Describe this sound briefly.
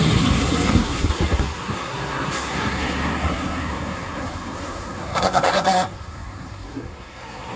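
Kenworth W900B dump truck's diesel engine running close by.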